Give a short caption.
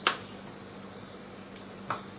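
Metal spoon clinking against a cut-glass bowl while stirring thick semolina batter: about ten sharp, irregular knocks, each with a brief ring, over a steady low hum.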